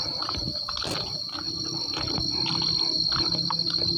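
Insects droning at one steady high pitch, over irregular crunching footsteps on the track ballast. A low steady hum joins about one and a half seconds in.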